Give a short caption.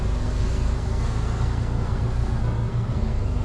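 A heavy truck's diesel engine running on the move, a steady low drone with no breaks.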